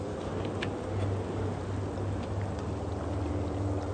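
Steady low hum with a faint background hiss, and a faint click about a second in.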